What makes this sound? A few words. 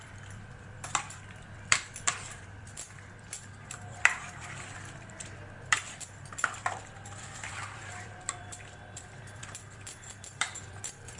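spoon and bowl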